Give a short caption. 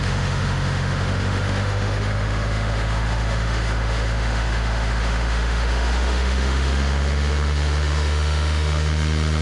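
Cessna 172's piston engine and propeller running at low taxi power on a grass strip.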